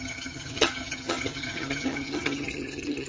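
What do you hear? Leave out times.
Hot water running from a brass samovar's tap into a thermos jug.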